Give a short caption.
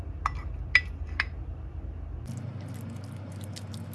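Light clicks and taps of a wooden spoon against a bowl as thick strained yogurt is stirred together with plum compote.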